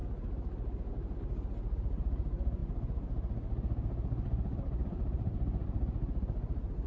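Harbor Breeze Builders Best ceiling fan with a 172 mm motor running at speed: a steady whir of the spinning blades over a low rumble that flutters quickly and evenly.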